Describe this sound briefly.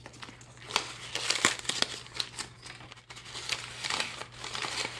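Newspaper wrapping crinkling and rustling in irregular crackles as a taped bundle is pulled open and unfolded by hand.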